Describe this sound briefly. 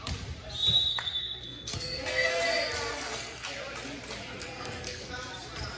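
Volleyball rally in a gymnasium: sharp slaps of hands and arms on the ball, and the ball hitting the hardwood floor, with echo in the hall.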